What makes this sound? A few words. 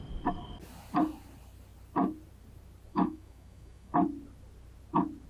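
clock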